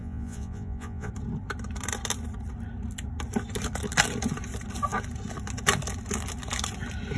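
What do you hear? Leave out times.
Clear plastic shrink wrap crinkling and tearing as it is peeled off a small cardboard-and-plastic toy box, with irregular crackles and clicks of handling.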